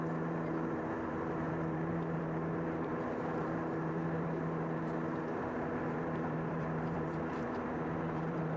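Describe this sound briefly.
IAE V2500 turbofan engines of an Airbus A320 at climb thrust, heard inside the cabin.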